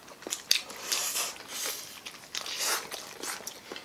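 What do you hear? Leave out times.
Close-up eating sounds from several people: chewing, biting and slurping pancit canton noodles and crisp fried chicken, heard as a string of short, irregular wet bursts and clicks.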